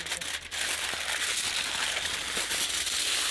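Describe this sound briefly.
Aluminium foil crinkling and crackling as it is wrapped, folded and pressed by hand around a whole stuffed chicken.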